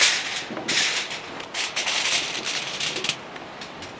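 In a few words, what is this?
foil and knife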